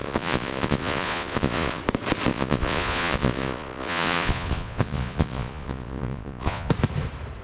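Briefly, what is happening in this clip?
Fireworks display: aerial shells launching and bursting in a rapid, unbroken run of bangs.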